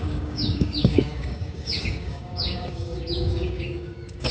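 A bird calling in a series of short chirps, each falling quickly in pitch, repeated roughly every half second to second. There are a couple of faint clicks among them.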